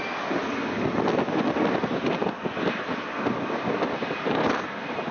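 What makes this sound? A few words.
jet engine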